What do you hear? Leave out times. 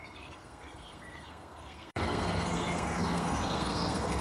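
Outdoor ambience of small songbirds chirping and singing in the background over a steady hiss of background noise.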